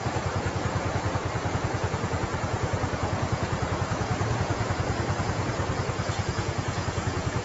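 Motorcycle engine idling steadily, an even low pulse of about a dozen beats a second, over a steady rushing noise of the floodwater.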